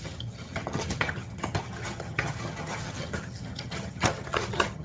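Sheets of paper being handled and shuffled: a run of short, irregular rustles and crackles.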